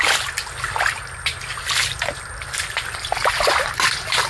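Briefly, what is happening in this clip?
Wet mud and shallow water squelching and splashing in irregular short bursts of sound as a metal crab hook is worked into a mud crab burrow.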